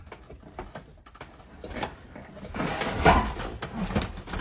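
Knocks, clicks and rubbing as a truck's plastic center console is lifted and shifted on the cab floor, with one louder bump about three seconds in.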